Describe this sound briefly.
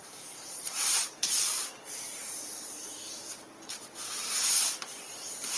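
Hands rubbing adhesive contact paper down onto a model wing half, pressing it around the edges in repeated rubbing strokes.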